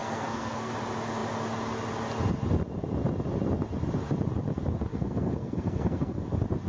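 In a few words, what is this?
bottle jack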